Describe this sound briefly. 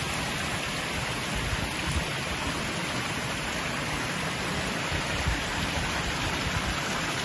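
Water pouring steadily from a long row of stone fountain spouts and splashing into stone troughs.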